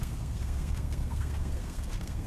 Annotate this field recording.
equipment used: M-Audio Microtrack II, EAMT 399/E - class soundwalk